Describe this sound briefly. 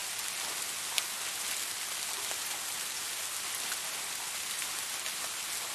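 Steady rain falling, an even hiss with scattered sharper ticks of single drops striking close by.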